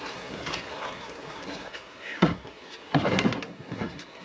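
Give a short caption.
Rushing water of a shallow riffle around a fishing kayak running downstream.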